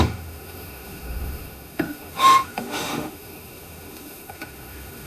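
A kitchen utensil scraping and knocking against cookware: a sharp knock at the start, then a click and two short scrapes about two to three seconds in.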